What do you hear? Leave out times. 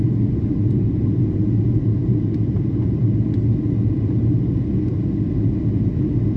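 Steady low cabin noise inside a Boeing 737-800 in flight on descent, from its CFM56 engines and the airflow, with a faint steady high tone above it.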